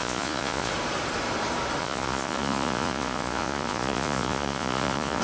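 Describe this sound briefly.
Diesel railcar running on jointed track, heard from the cab: a steady engine and rolling noise that grows gradually louder as the train gathers speed.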